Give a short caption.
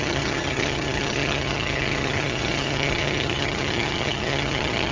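Motorboat engine running steadily at one unchanging speed, with a hiss of water and wind over it.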